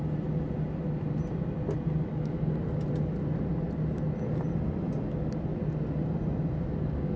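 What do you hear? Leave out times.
Airbus A321 cabin noise while taxiing: the steady hum of the jet engines at low taxi power with cabin air, holding an even pitch throughout, with a few faint clicks and rattles.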